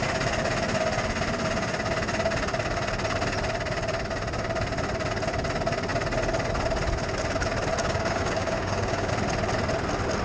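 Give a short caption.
7¼-inch gauge miniature steam locomotive running along the track, with a continuous rattle and rumble of the ride.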